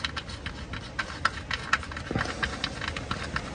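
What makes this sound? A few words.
sump plug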